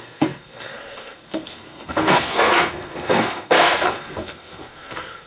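Hands handling a plastic toy cash register on a bench: an irregular string of knocks and clatters of hollow plastic, with two louder clatters in the middle.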